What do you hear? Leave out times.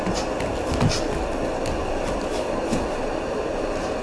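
Bare feet thudding and stepping on a stage dance floor: a handful of soft, uneven thumps.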